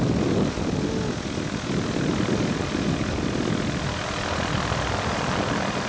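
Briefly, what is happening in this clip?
Helicopter rotor and engine heard from inside the cabin with the door open as it descends to land.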